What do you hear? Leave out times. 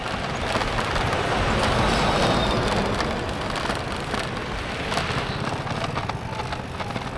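Steady wind and road noise from a camera moving along the street at riding speed, with many small rattling clicks.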